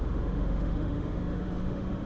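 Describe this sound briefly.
Mercedes-Benz Citaro Facelift city bus diesel engine idling while standing.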